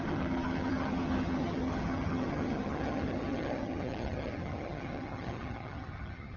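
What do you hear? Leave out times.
Airliner engines running loud and steady.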